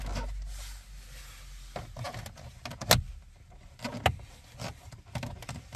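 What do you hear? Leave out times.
Plastic dashboard trim panel of a 2015 Hyundai Sonata being pried loose: scattered sharp clicks and snaps of the clips among rattling and scraping plastic.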